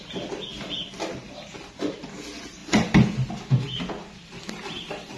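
Young monkeys clambering on a plastic toy seesaw: a few knocks of the plastic, loudest a little under three seconds in, with faint short high squeaks from the monkeys.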